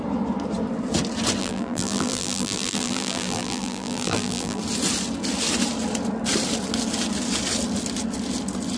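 Plastic bubble wrap crinkling and rustling as hands lift a wrapped part from a cardboard box and pull the wrap open, with a couple of sharp knocks.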